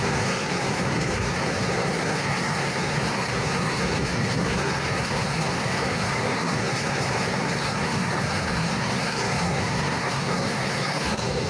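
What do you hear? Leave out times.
Small half-feed rice combine harvester running steadily while harvesting, its engine and threshing machinery making a continuous mechanical drone and hiss.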